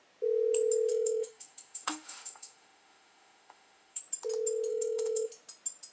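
Yealink T31 IP phone's speakerphone playing the ringback tone of an outgoing call: two one-second steady tones about four seconds apart, meaning the called extension is ringing. A fainter, high-pitched ringtone of quick repeated notes sounds alongside each tone from the softphone receiving the call.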